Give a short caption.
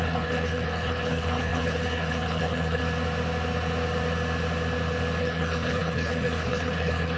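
Komatsu PC200 long-arm excavator's diesel engine running steadily as it digs, a constant low drone with even overtones.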